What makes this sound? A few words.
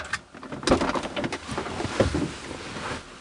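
car interior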